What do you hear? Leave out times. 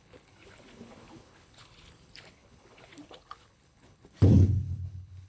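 Canoe being paddled with a wooden paddle: quiet water strokes.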